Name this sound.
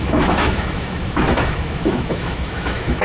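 handling noise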